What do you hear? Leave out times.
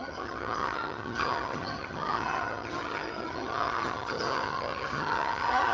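Basketball bouncing on a hardwood gym floor during live play, the thuds echoing in a large gymnasium over a steady murmur of crowd voices.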